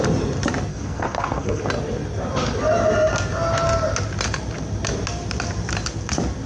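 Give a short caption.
Dried corn kernels being stripped off the cob by hand, clicking as they fall into a plastic bowl in quick irregular patters.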